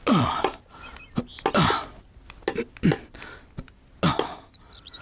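Carpenter's hand tools working wood: a run of short, rough strokes about every second and a half, with sharp knocks between them.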